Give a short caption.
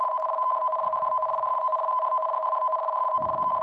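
Emergency Alert System attention signal: two steady tones sounding together without a break, as an earthquake alert.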